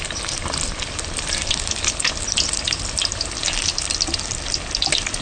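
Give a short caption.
Battered egg pakoras deep-frying in hot oil in a large iron kadai: steady sizzling dotted with many small pops and crackles.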